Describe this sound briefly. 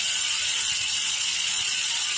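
Hope Pro 4 Boost rear hub freewheeling: the freehub's four pawls clicking over its 44-point ratchet ring in a loud, rapid buzz.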